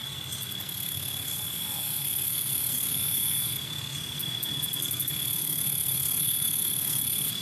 Toronto, ON, Canada - Crickets and Susurration
Side of roadway to lighthouse in Tommy Thompson Park. Interesting interplay between the sounds of crickets and the susurration of leaves caused by the wind. A few cyclists ride past, with the first one stopping (squeal of brakes) to light a "cigarette" before continuing.
Golden Horseshoe, Ontario, Canada